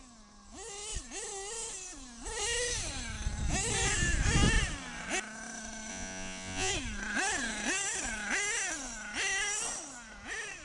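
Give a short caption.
Modified Picco .28 nitro engine in an HPI Savage X RC monster truck, revved up and down in short bursts.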